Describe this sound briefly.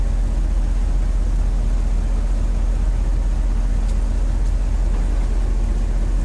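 A vehicle driving: a steady low rumble of engine and road noise with a faint constant hum.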